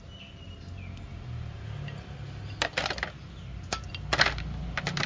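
Cooked duck bones and meat tipped from a dish into a dog's feed bowl, clattering in a run of clicks and knocks from about three seconds in, over a low rumble.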